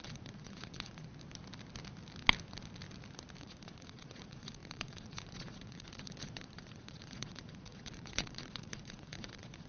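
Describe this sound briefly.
Wood fire of stacked logs burning: crackling with scattered sharp pops over a soft steady rush of flame.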